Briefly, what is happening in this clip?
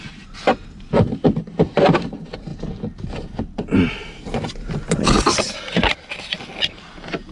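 A pry tool working a Ram 1500's dash-corner speaker grille loose: a string of sharp plastic clicks, knocks and scrapes at irregular intervals.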